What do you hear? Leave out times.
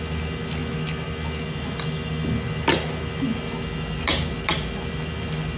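Wooden chopsticks clicking against ceramic bowls.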